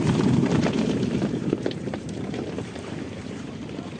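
Water splashing and sloshing with wind on the microphone and a few sharp knocks, loudest in the first second or so and then easing.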